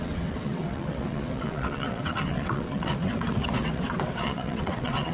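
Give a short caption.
Metal spoon stirring kopi tubruk, ground coffee in hot water, in an enamel mug.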